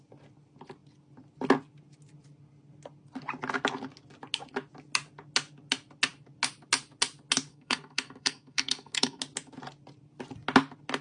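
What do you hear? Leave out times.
Silicone pop-it fidget toys' bubbles pressed one after another.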